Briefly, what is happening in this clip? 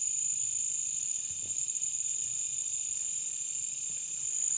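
A night insect chorus, crickets or similar, trilling steadily at a high pitch with a fine rapid pulse.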